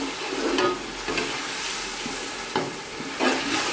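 Tomato-and-onion masala frying in oil in a large aluminium pot, sizzling steadily while a metal slotted spoon stirs and scrapes through it. The spoon clicks against the pot twice.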